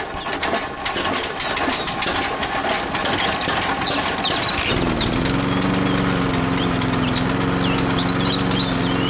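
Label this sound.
electric motor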